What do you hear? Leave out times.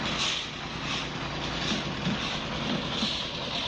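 Concrete mixer's engine running steadily with the drum turning.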